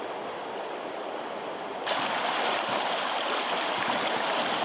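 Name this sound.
river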